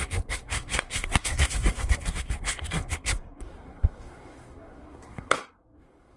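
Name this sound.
makeup brush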